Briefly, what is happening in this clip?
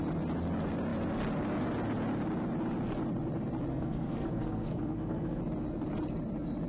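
Motorcycle engine running steadily while riding along a winding road, with wind rushing over the bike-mounted microphone.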